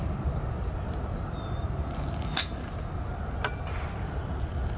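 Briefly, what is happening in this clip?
Golf ball struck with a 58° wedge on a 47-yard pitch.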